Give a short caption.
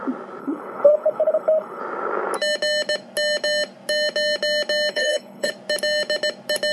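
Morse code (CW) through a President Lincoln II 10-metre transceiver. After a brief whistle that slides in pitch as the clarifier is tuned, the radio's harsh sidetone beeps out a keyed call.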